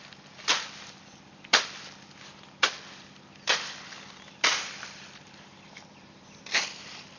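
A long-handled hoe chopping into undergrowth and soil: six sharp strikes, about one a second, with a longer pause before the last one.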